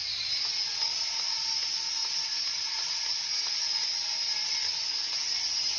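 Small toy quadcopter drone flying, its four tiny motors and propellers giving a steady, high-pitched whine that wavers slightly in pitch near the start.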